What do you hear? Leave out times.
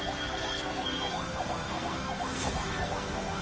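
Ambulance siren in a fast yelp.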